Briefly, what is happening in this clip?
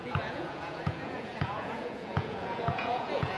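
A ball bouncing or being struck repeatedly.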